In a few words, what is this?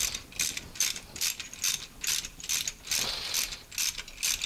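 ratchet wrench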